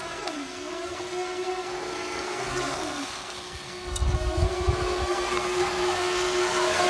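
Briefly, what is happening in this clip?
Radio-controlled toy speedboat's motor whining as the boat runs across the water.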